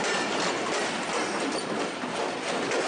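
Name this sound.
train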